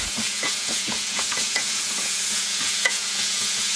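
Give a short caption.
Chopped carrots, leek and celeriac sizzling in olive oil in a stainless steel pan over high heat, while a spoon stirs them and clicks against the pan.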